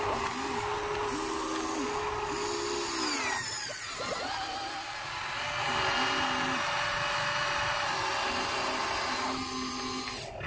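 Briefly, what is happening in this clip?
Huina RC excavator's small electric motors whining as it digs and loads mud, the pitch stepping up and down and cutting in and out as different motors start and stop.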